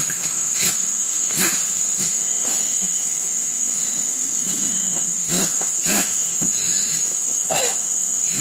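Steady high-pitched chorus of night insects, such as crickets, with several short knocks or scuffles at irregular moments.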